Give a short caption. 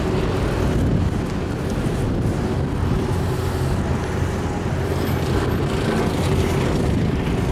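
Steady road traffic noise with a low hum of engines running through it.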